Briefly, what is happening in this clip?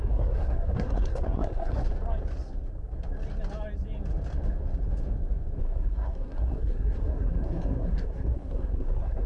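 Rally car engine revving hard, rising and falling through gear changes, heard from inside the cabin over a heavy rumble of tyres on loose gravel.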